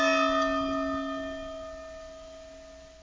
PliersPlasticHandleBottom1-SM58-8inAway
Struck from the bottom again whilst hanging vertically from 1 wire, the 11 1/2" bowl were struck on the bottom with the plastic insulated handle of the needlenose pliers. Again, the Shure SM58 mic was held approximately 8" away from the interior of the bowl.
PlasticHandle, SM58